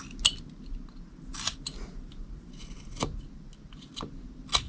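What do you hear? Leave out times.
Carving knife cutting into a small piece of wood.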